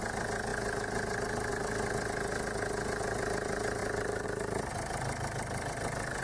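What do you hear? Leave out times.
2010 Ford Ranger engine idling steadily, heard from the open engine bay.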